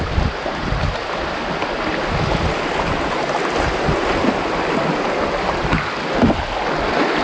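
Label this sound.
river water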